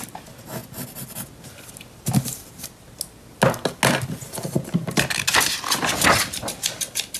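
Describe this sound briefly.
Paper and pencil craft handling on a tabletop: irregular scratchy strokes, paper rustling and scattered taps.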